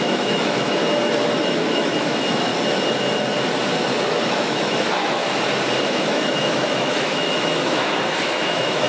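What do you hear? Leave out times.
Industrial forge furnace running: a loud, steady roar with a high whine and a lower hum held throughout.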